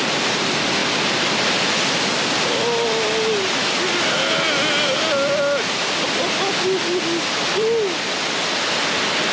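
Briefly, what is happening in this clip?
Whitewater of the Nisqually River rushing over rocks under a log footbridge, a steady loud rush.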